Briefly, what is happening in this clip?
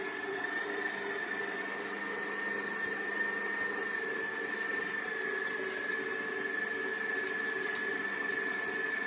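Electric meat grinder running steadily while grinding chunks of raw lamb and beef pushed in with a plastic pusher: a steady motor hum with a high whine.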